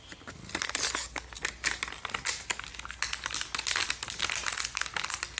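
Bag of Temptations jumbo cat treats crinkling as it is handled, in quick irregular crackles that start about half a second in.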